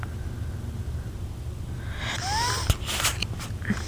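A pet close to the microphone gives a short squeaky whine that rises then falls about two and a half seconds in, followed by a click and a few quick breathy sniffs, over a steady low hum.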